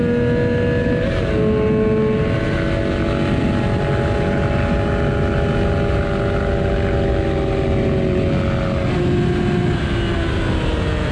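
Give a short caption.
2007 Yamaha R6's 600 cc inline-four engine at full track speed: its note drops off.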